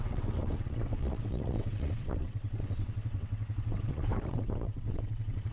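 A 4WD quad bike's engine running steadily at low speed, with a few knocks and rattles as the bike rolls over rough pasture.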